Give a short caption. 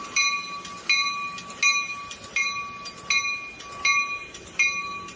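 Amtrak train with a Siemens locomotive passing close along a platform, a loud rumble with a high whine that slowly falls.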